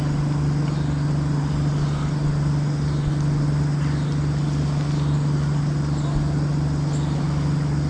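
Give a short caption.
A boat motor running with a steady, unchanging hum.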